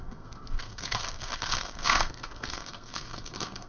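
Foil wrapper of a 2015 Bowman baseball card pack crinkling and crackling as it is handled and torn open, loudest about two seconds in.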